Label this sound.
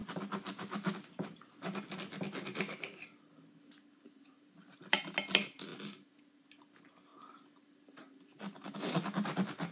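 pineapple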